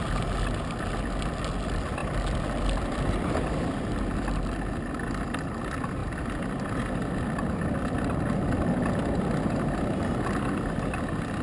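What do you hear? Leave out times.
A car passes.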